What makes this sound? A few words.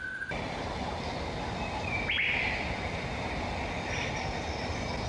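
seabird colony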